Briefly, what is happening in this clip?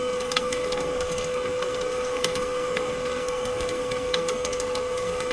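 A steady mid-pitched electrical hum from the electric cooktop, with faint scrapes and ticks of a wooden spatula stirring caramelising sugar in a stainless steel pot.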